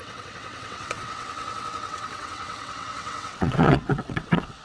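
Car running, its road noise heard with a faint steady whine, then a cluster of loud knocks and thuds about four seconds in.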